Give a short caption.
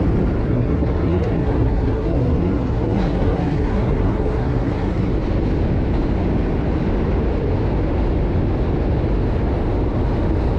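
A subway train running alongside, a steady loud rumble with clatter from the rails.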